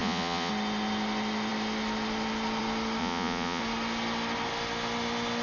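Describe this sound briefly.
BMW S1000XR's inline-four engine and exhaust running at cruising speed inside a road tunnel, a steady drone.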